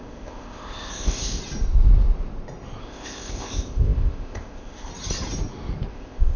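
Steel chef's knife swiped along a water-soaked 1,000-grit whetstone in four sweeping sharpening strokes, each a gritty scraping hiss, about one every one and a half to two seconds, with low bumps of the blade and stone between strokes.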